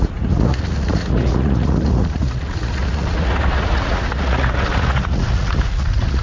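Wind rushing over a GoPro action camera's microphone during a ski descent, with a heavy low rumble. Skis scrape and chatter over hard, tracked-up snow.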